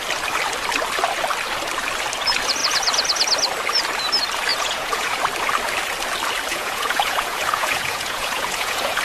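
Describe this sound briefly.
Brook: a steady rush and trickle of shallow running water.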